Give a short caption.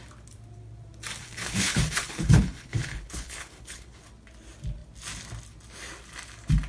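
A dog chewing and tearing at a crinkly toy: intermittent crinkling and crackling.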